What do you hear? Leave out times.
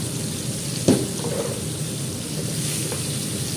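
Butter sizzling in a stainless steel frying pan over a gas flame while a wooden spoon stirs it, with a few sharp knocks of the spoon against the pan.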